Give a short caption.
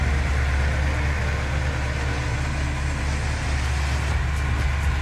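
Ford 302 (5.0 L) small-block V8 with a Trick Flow cam, long-tube headers and Mac mufflers, on Holley Terminator X fuel injection, idling steadily, heard up close in the engine bay.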